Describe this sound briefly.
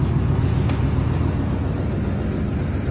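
A ferry's engine running steadily as a loud, constant low hum under a broad hiss.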